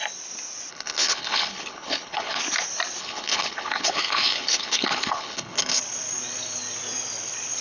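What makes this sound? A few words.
footsteps, insects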